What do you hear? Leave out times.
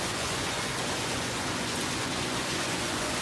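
Tunnel car wash heard from inside the car: water spray and spinning cloth brushes swishing and slapping against the body and glass in a steady wash of noise.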